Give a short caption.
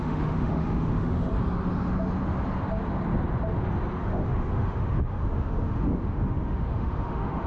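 Wind rushing over the microphone and road and traffic noise while riding an electric motorcycle in city traffic.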